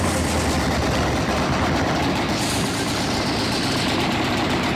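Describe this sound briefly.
Many machine guns firing together in one unbroken, rapid rattle of overlapping shots.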